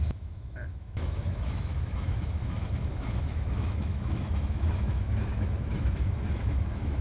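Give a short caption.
Freight cars rolling past at close range: a steady, loud rumble of steel wheels on rail with a fast run of clicks over the rail joints.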